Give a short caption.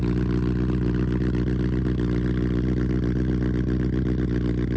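2021 Honda CB1000R's inline-four engine breathing through a CS Racing full exhaust, catching on a cold start.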